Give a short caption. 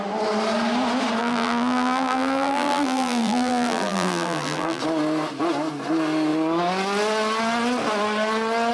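Racing sports-prototype engine revving up and falling back again and again through a cone slalom, with tyre squeal.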